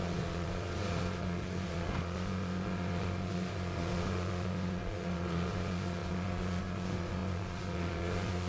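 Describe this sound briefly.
Small fishing boat's engine running steadily at speed, a constant even drone.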